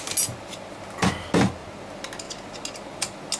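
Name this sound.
metal case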